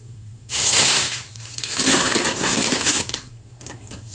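Crumpled paper packing crinkling as a hand rummages in a shipping box: two bursts of rustling, the second longer, then lighter crinkles.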